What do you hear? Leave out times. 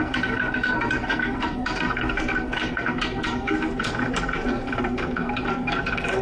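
Liquid poured from a plastic graduated cylinder into an Erlenmeyer flask of nutrient agar.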